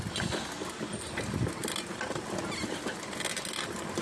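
A bicycle rolling along a paved road, with irregular small rattles and clicks in short clusters over a low steady noise.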